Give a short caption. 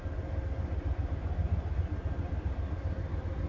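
A standing Amtrak Superliner passenger train idling: a steady low rumble with a faint hum over it.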